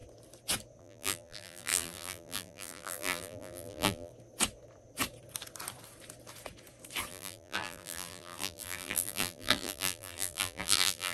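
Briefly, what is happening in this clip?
Hands squeezing, stretching and folding a large lump of glossy slime, making irregular wet clicks and crackling pops, with brief lulls between handfuls.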